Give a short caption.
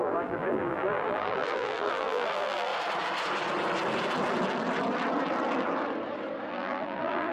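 Saab JAS 39C Gripen's single Volvo RM12 turbofan at high power through display manoeuvres: a loud, continuous jet roar.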